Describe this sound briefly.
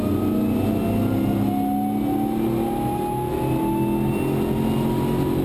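BMW E28 with a swapped-in S62 4.9-litre V8, heard from inside the cabin.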